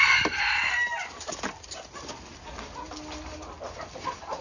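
Vorwerk chickens: one bird gives a loud call, about a second long, right at the start, then soft low clucking from the flock.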